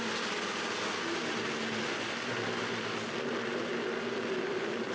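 Vitamix blender running a thick chocolate shake, its speed being turned down: a steady motor and churning sound that slowly fades and loses its high end.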